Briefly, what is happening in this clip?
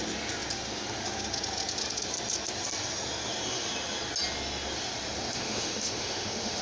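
Small knife cutting and scraping the skin off a raw green banana in strips: soft, faint scraping with a few sharp clicks.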